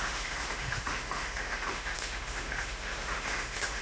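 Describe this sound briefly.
Chicken pieces frying in hot vegetable oil in a wok: a steady crackling sizzle as the browned pieces finish cooking.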